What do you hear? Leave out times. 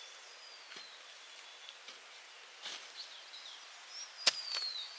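Chopping.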